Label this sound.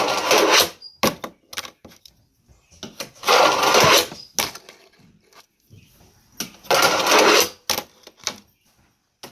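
fingerboard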